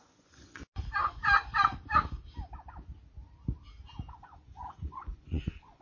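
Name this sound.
turkey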